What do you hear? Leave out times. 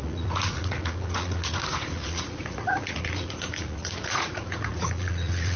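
Baby macaques squeaking briefly a few times, with soft clicking and smacking as one mouths and sucks on a plush toy, over a steady low hum.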